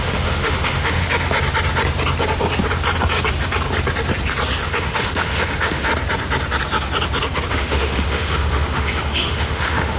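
Rottweilers panting, with quick wet licking and mouth-smacking clicks as one licks the other's muzzle. A steady low hum runs underneath.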